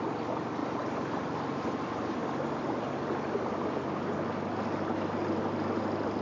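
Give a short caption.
Dinghy's small outboard motor running steadily as the boat moves along, with water washing along the hull.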